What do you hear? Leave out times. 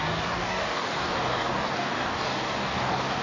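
Toyota 4Runner's engine working hard through a mud hole, its pitch rising and falling, over a steady wash of splashing mud and water.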